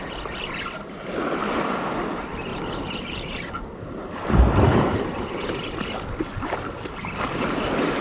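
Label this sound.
waves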